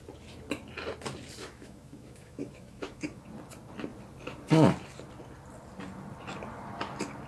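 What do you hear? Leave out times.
A person chewing a mouthful of crispy fried chicken sandwich, with faint scattered crunches and mouth clicks.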